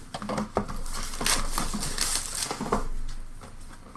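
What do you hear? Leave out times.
Trading card boxes being unwrapped and opened by hand: plastic wrap torn and crinkled, cardboard flaps and lids handled, with light knocks.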